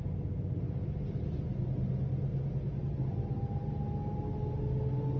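Solaris Urbino 18 III articulated bus running, its DAF PR228S3 diesel engine with a steady low drone. From about halfway through, a whine slowly rises in pitch as the bus picks up speed.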